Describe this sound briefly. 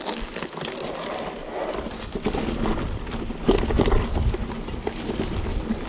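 Mountain bike tyres crackling over dry leaves, twigs and dirt on a forest trail, a dense run of small clicks and rustles.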